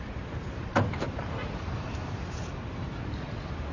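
A pickup truck's door slams shut about a second in, with a second lighter click just after, over a low steady rumble.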